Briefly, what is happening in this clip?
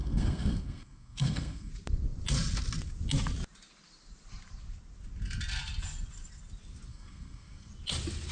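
Fence pliers and wire being worked on a barbed-wire fence: sharp metallic clicks and snaps at irregular intervals, over a low rumble of wind on the microphone.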